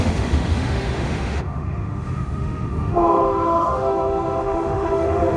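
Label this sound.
freight train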